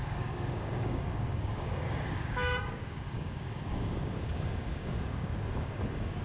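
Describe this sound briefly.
Steady engine and road noise heard from pillion on a motor scooter riding through city traffic.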